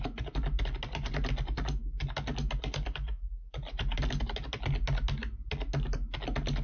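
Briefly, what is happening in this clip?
Rapid, continuous typing on a Razer Cynosa Chroma membrane keyboard: quiet, mushy key presses with no click, over a steady low hum. The typing stops for a moment a few times.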